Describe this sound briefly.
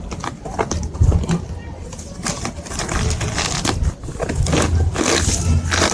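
Fern roots and fibrous palm-trunk matter being pulled and torn out by hand, in irregular bursts of ripping and rustling leaves.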